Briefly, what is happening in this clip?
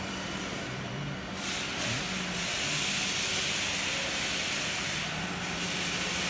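Factory hall machinery noise.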